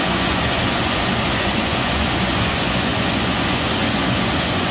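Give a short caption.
Wesumat Evolution rollover car wash's air-dryer blowers running with a steady, loud rush of air over the car.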